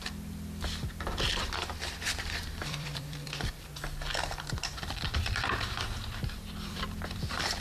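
US dollar bills rustling, crinkling and snapping as they are handled, counted and slipped into a cash envelope in a binder, with many short crisp ticks.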